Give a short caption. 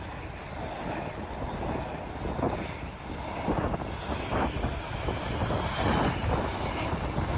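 DB Schenker Class 66 diesel locomotive 66086.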